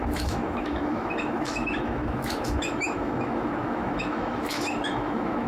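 Whiteboard marker squeaking and scratching across the board as words are written, in short irregular strokes, over a faint steady room hum.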